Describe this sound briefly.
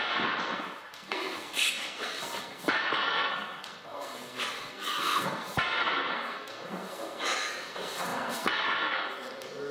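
Axle-bar deadlift reps at 260 kg.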